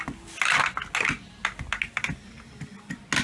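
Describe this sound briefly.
Irregular light clicks and clacks of large plastic toy building blocks being handled.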